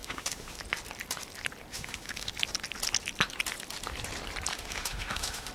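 Two cats chewing and licking boiled carp off a plate close to the microphone: a run of irregular clicks and smacks of eating.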